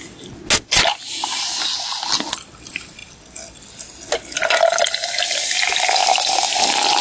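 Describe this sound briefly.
Schweppes bitter lemon poured from a can into a glass jar: a long, steady fizzing pour whose pitch rises as the jar fills, tailing off into fizzing.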